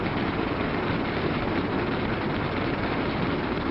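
A roomful of manual typewriters clattering together, a dense, steady stream of overlapping key strikes.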